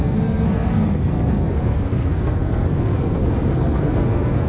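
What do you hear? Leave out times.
Motorcycle riding at road speed: steady wind rush over the microphone with the engine's low hum beneath it.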